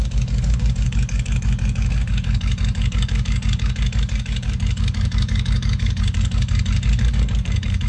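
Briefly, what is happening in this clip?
Chevrolet 350 small-block V8 in a 1974 Chevy K20 4x4 pickup idling steadily, with an even, regular exhaust pulse.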